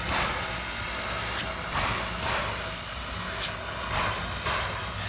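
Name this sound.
steam locomotive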